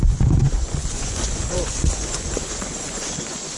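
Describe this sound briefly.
Horse walking on a dirt forest trail, its hoofbeats soft.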